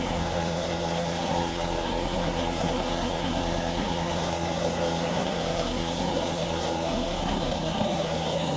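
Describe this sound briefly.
UTVA-66's piston engine running loud and steady at high power during the takeoff roll and climb, heard from inside the cabin.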